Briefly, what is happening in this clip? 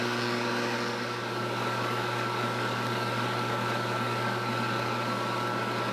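Craftsman 4x36-inch belt and 6-inch disc bench sander running steadily under no load: a strong motor hum with a steady high whine and belt rush. The motor runs smoothly and at full speed, working again after a $9 capacitor replacement.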